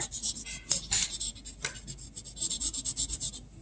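Colored pencil scratching across paper in quick, short shading strokes, stopping shortly before the end.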